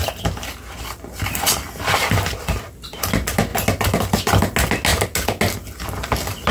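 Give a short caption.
A metal fork stirring thick pancake batter in a plastic tub: quick irregular clicks and wet scraping, in runs broken by short pauses.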